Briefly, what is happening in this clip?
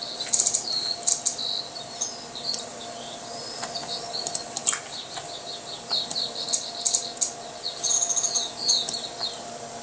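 Small birds chirping: repeated short, high chirps over a steady low hum.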